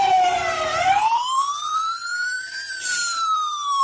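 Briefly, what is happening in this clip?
Fire truck siren wailing.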